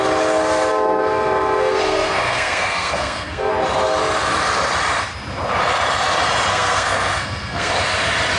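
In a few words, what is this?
steam locomotive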